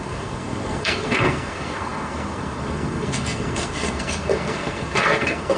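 A Prometheus enameling kiln's door unlatched with a click and swung open, then a firing fork sets the piece's metal trivet down inside the hot kiln with a louder metal knock and scrape about four and a half seconds in.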